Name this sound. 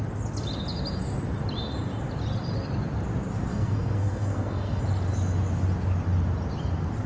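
bird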